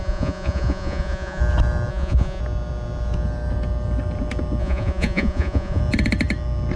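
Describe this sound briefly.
Steady electrical hum with many overtones, unchanging throughout, with a few sharp clicks and a short scrape from hands working the wiring inside a metal electrical disconnect box.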